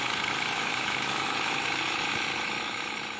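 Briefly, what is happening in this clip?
Homemade belt-driven chainsaw powered by a Zubr walk-behind tractor's engine, running steadily while its chain cuts through a thick log.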